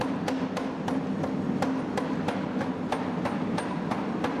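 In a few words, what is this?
power hammer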